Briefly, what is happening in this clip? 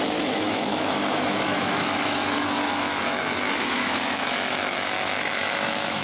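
Several racing karts' small engines running flat out as the pack laps, a dense buzzing drone of overlapping pitches that swells as the karts come around and eases as they move away.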